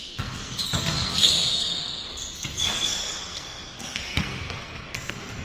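Basketball bouncing on a hardwood gym court during play, several separate thuds, with short high sneaker squeaks on the wooden floor.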